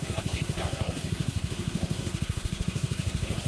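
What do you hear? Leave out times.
Small outboard motor of a wooden river ferry boat running steadily under way, a constant low drone, with faint voices now and then over it.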